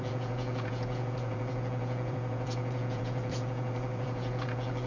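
Steady low hum with faint, scattered light taps and scratches of drawing tools on a surface.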